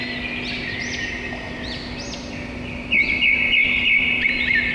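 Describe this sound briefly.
A bird singing.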